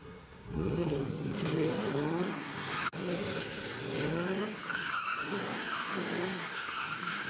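Mercedes C63 AMG (W204) 6.3-litre V8 revving hard in repeated rising and falling sweeps as the rear-wheel-drive car is thrown round in a slide. Tyres squeal from about four and a half seconds in. The sound breaks off suddenly near the end.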